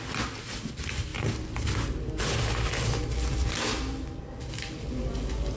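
Plastic bubble wrap crinkling and rustling as it is pulled off a box, with a few sharp crackles; the loudest comes about three and a half seconds in, and it grows quieter after that.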